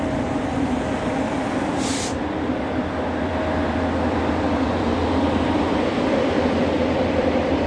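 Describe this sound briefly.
Metrolink commuter train's diesel locomotive running steadily while standing at a platform, broken by several short sharp hisses of released compressed air.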